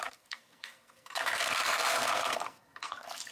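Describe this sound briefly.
Kitchen food-prep sounds: seasoned cabbage tossed and squished by a gloved hand in a glass bowl, in two stretches of rustling.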